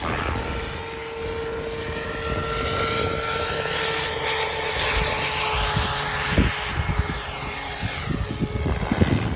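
Radio-controlled helicopter flying, with a steady whine from its motor and rotor and higher sounds sweeping up and down in pitch as it manoeuvres. A few low bumps come near the end.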